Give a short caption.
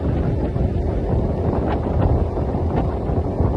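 Wind buffeting the microphone of a Suzuki Raider R150 underbone motorcycle riding at steady speed, with its single-cylinder engine running underneath the rush.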